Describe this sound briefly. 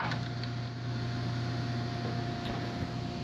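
Die grinder used as a router with a V-groove bit, running with a steady high whine.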